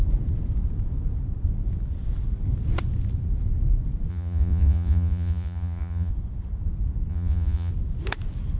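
Wind buffeting the microphone, a steady low rumble, with a sharp click about three seconds in. Near the end comes the crisp strike of a 5 iron hitting a golf ball off the turf.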